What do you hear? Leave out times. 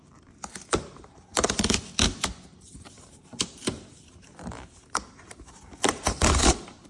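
Perforated tear strip of a paperboard box being pulled open by hand.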